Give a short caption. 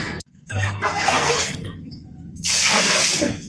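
Water splashing as it is poured from a small metal pot into a large stainless steel stockpot of soaking rice, in several separate pours.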